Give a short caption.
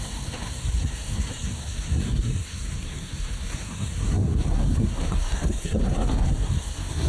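Wind noise on the microphone.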